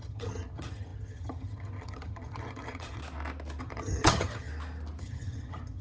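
Light clicks and rustling as a window screen frame is handled and pressed into a window frame, with one sharp knock about four seconds in.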